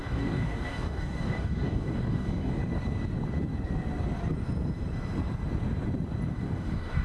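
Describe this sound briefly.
London Overground Class 378 Capitalstar electric multiple unit rolling past: a steady low rumble of wheels on track with a few light knocks.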